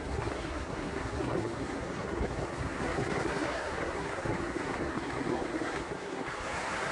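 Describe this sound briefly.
Wind buffeting the microphone and the rushing hiss of a moving truck's tyres throwing spray off a rain-soaked road, heard from outside the truck's cab.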